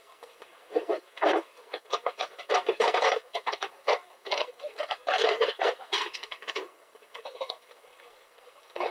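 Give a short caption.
Household things being handled on a table: scattered light clicks and knocks.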